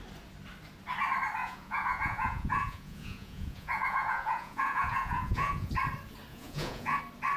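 A dog barking repeatedly and high-pitched, in runs of quick barks starting about a second in, the barks growing shorter and quicker near the end.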